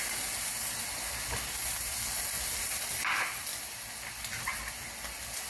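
Kitchen knife slicing raw mushrooms on a cutting board, with faint cutting clicks and one sharp knock of the blade on the board about three seconds in, over a steady hiss.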